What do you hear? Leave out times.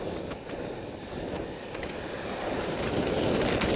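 Wind rushing over a bike-mounted camera's microphone, mixed with the tyre and drivetrain noise of road bikes riding at speed on tarmac.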